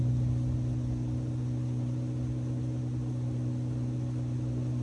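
Small boat's outboard motor running at a steady speed, heard from aboard, a constant low hum that does not change.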